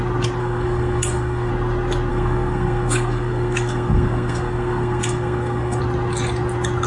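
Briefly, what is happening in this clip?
Irregular sticky clicks from honey-soaked beeswax honeycomb being pulled apart and worked in the fingers, with a couple of low thumps.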